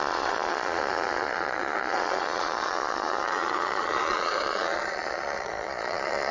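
Handheld gas-cartridge blowtorch burning with a steady hiss as its flame heats a stuck cylinder on an air-cooled VW Beetle engine, so that the cylinder can be freed and drawn off. The flame cuts off suddenly near the end.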